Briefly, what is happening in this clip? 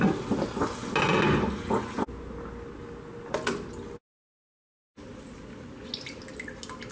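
Pieces of lemon, onion, garlic and bay leaf dropped into a large pot of water, making small plops and splashes over a faint steady hiss.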